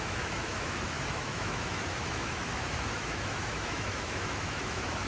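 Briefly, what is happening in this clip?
Indoor artificial waterfall running: a steady, even rush of falling water.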